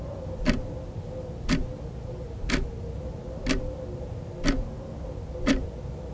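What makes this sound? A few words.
clock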